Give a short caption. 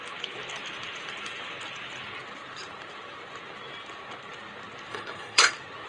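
Thick gongura and moong dal simmering in a pan, a steady hiss with many small pops.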